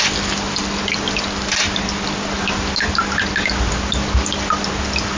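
Water dripping from an unglazed clay pot as it is lifted out of a basin where it has been soaked, small irregular drips falling back into the water. A faint steady hum lies underneath.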